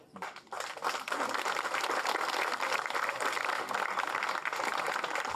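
Audience applauding: many hands clapping in a dense patter that begins about a second in and holds steady.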